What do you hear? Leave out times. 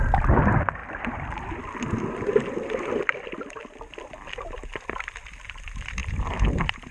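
Muffled underwater water noise picked up by a camera held under the surface while snorkeling.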